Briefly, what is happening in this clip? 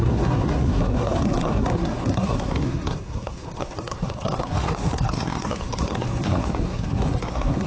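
Wind rushing over a bike-mounted camera's microphone on a moving bicycle, with small knocks and rattles from the bike over the road.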